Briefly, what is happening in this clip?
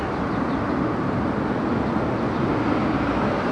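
Steady outdoor city ambience.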